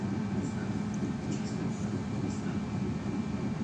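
Cabin noise of a BKM 321 trolleybus under way: a steady drone from its electric drive and tyres on the road, with a low hum and a few faint high chirps.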